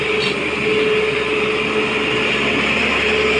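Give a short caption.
SANY crawler excavator's diesel engine running steadily under working load.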